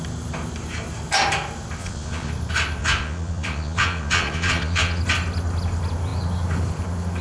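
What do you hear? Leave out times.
Small metal clicks and taps as bolts, nuts and washers are fitted by hand into a steel roof-frame bracket.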